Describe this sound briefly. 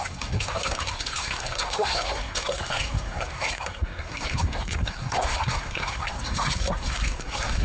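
Water trickling and lapping, with many small, quick splashes as a dense crowd of sturgeon and golden trout stirs at the surface. A low rumble runs underneath.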